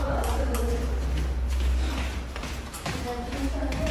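Footsteps and handling noise from someone walking through a house, made up of faint irregular clicks and taps over a low steady hum.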